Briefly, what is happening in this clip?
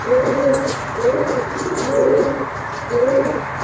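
Racing pigeons cooing.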